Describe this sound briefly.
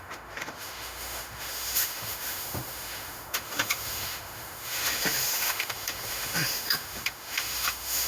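Scattered, irregular metallic clinks and knocks of tools and parts being handled during car repair work.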